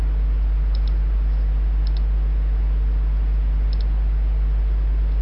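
Three computer mouse clicks, each a quick double tick of button press and release, spread over a few seconds, over a steady low hum.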